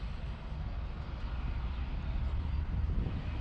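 Steady low vehicle rumble outdoors, with no distinct events standing out.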